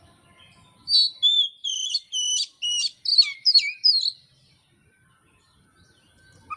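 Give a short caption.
Oriental magpie-robin (kacer) singing.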